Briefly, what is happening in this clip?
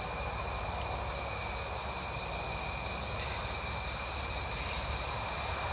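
Insects chirring in a steady high-pitched chorus that swells gradually louder, with a faint steady whistle-like tone beneath it.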